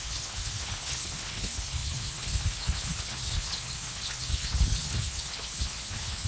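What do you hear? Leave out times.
Outdoor nature ambience of insects and small birds: a steady high-pitched buzz under scattered rapid high chirps and trills.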